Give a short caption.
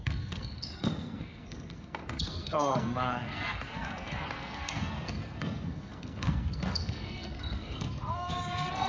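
Basketball bouncing on a hardwood gym floor, with short sneaker squeaks and the voices of players and spectators echoing in the hall.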